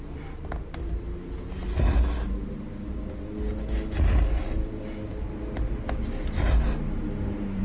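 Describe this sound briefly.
Needle and two-strand cotton thread pushed and drawn through 14-count cross-stitch fabric held taut in a hoop.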